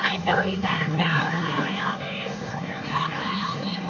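Several people's voices calling out and talking indistinctly at a distance, in short overlapping bursts, over a steady low hum.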